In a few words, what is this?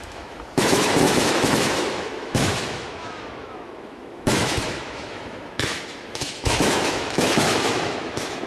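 fireworks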